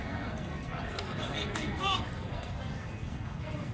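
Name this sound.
softball bat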